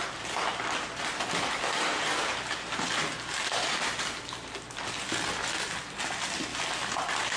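Dry plaster of Paris powder being tipped from its bag into a papier-mâché pot: an uneven rustling hiss with irregular knocks and scrapes.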